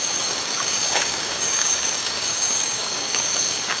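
Steady high-pitched chorus of night insects, several unbroken shrill tones layered together. A couple of faint clicks come through, one about a second in and one near the end.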